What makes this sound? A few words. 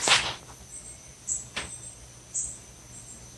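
chirping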